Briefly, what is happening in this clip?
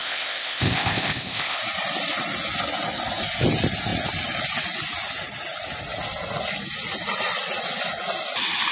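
High-pressure water jet from a hand-held hose nozzle blasting into a hard earth-and-rock cliff face: a loud, steady hissing gush of spray and splashing.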